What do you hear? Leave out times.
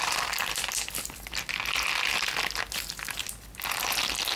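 Clear-base crunchy slime squeezed, folded and stretched by hand, crackling and popping in dense bursts.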